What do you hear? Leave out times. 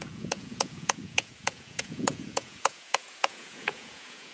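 A thin strip of bamboo being cut by hand with a blade.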